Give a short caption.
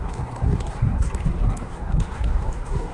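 Water poured and sloshing in the hollow of a granite wet-grinding stone as ground coconut is rinsed out and scooped up by hand with a steel bowl, with a few sharp clinks of the steel vessel against the stone.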